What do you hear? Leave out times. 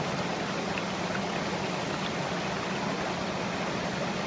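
A steady rushing noise, like running water, that holds the same level and never changes.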